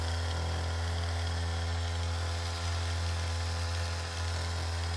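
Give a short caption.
A small motor running with a steady low hum.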